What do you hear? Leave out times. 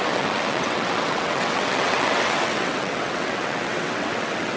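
Ocean surf breaking and washing up a sandy beach.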